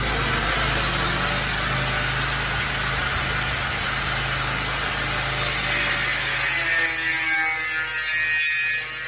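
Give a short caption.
Angle grinder with a cutting disc running and cutting through a metal pipe for a wardrobe clothes rail.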